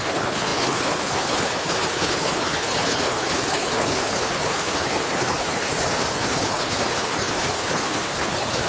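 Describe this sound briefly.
Rushing water: a steady, unbroken rush of flowing water.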